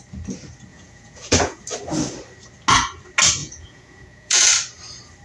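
Clicks and knocks from a screwdriver and wall outlet parts being handled during removal of an old receptacle: a few light knocks, two sharp clicks about three seconds in, then a short clattering rustle.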